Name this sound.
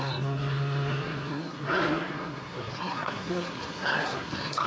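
dog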